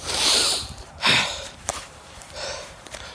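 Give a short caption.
A person breathing hard, with a few loud exhales, after carrying a heavy load.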